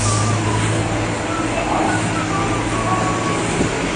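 Rail station background: a steady low hum over a wash of noise, with a faint, wavering higher whine and a brief hiss just after the start.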